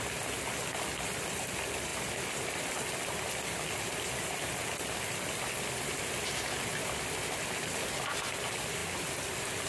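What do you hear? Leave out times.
Steady light rain pattering outside a window, with faint drips throughout.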